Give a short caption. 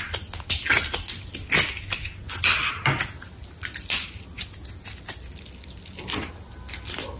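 Sticky slime handled by hand: a run of sharp wet clicks and pops as it is pressed out of plastic moulds and squeezed and pulled.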